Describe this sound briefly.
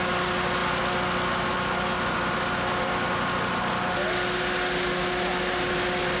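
Fire engines' diesel engines running steadily, a loud even drone with a few steady tones.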